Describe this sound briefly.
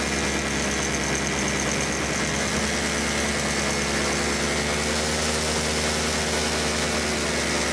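Paramotor engine running steadily, its pitch drifting slowly up and down with throttle.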